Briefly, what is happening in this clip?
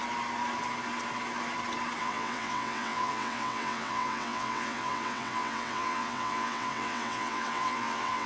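Electric stand mixer running, its beater working through thick cream cheese cheesecake batter.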